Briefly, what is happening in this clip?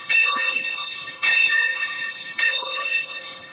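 Steam hissing steadily from a large steam locomotive at close range.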